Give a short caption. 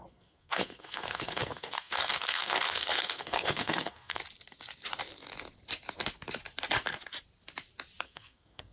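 Glossy slime being mixed and stretched by hand.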